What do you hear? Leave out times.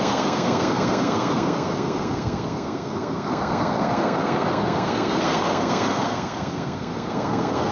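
Ocean surf breaking and washing up on a sandy beach.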